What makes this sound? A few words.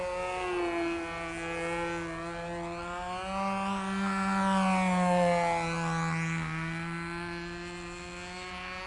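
model airplane engine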